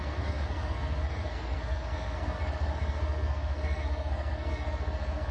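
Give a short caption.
Four CSX GE diesel-electric locomotives passing close by as they pull a long mixed freight out of the yard. Their engines give a heavy, pulsing low rumble under a steady whine, with a regular light ticking through much of it.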